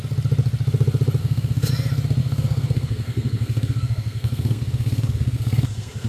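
An engine idling steadily close by, with an even, fast low pulse. It eases off slightly near the end.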